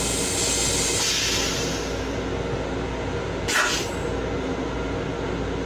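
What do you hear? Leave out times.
Train-car toilet flushing.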